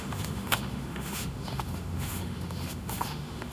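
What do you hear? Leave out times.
Newborn puppies suckling at their mother's teats: scattered, irregular soft clicks, a few of them sharper, over a low steady background rumble.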